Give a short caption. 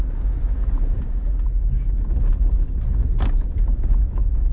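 Jeep Gladiator Rubicon driving slowly along a rough dirt trail: a steady low rumble of engine and tyres.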